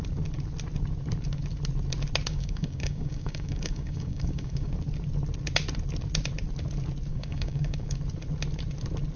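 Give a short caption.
Open fire burning with tall flames.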